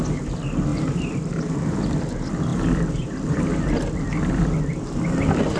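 Wind buffeting the camera microphone: a steady low rumble, with a few faint small knocks.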